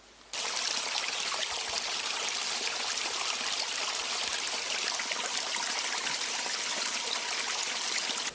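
Small, shallow woodland stream trickling and splashing steadily over a low step in its bed. It starts abruptly about half a second in.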